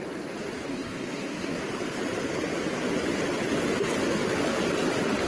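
Shallow river water running over a rocky bed: a steady rushing that grows gradually louder.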